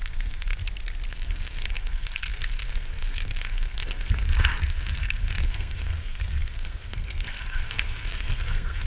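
Skis sliding and scraping over groomed snow, a steady crackling hiss, with wind buffeting the microphone as a low rumble.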